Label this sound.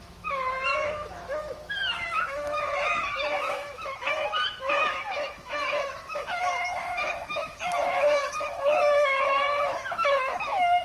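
beagle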